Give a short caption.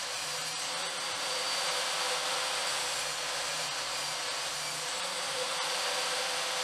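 Power saws cutting wood sheet.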